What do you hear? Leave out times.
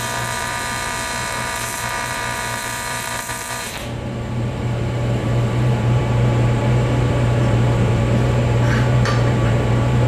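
A steady low electrical hum with a few light metal clicks.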